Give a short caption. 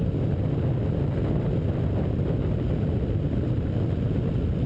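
Ultralight trike's engine running steadily in cruise, a constant drone mixed with heavy wind rush on the microphone.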